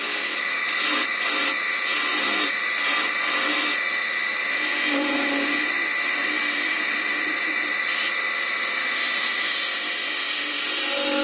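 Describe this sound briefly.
Wood lathe running with a steady high whine while a hand-held turning tool scrapes and cuts the spinning wooden goblet stem.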